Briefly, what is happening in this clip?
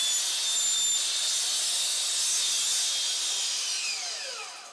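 DeWalt DCS781 60V cordless 12-inch miter saw spinning up with a rising whine and running steadily while cutting through wood.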